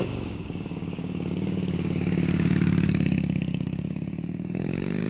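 Harley-Davidson V-twin motorcycle engine running with a fast pulsing beat. It grows louder to a peak about two and a half seconds in and eases off, then revs up near the end.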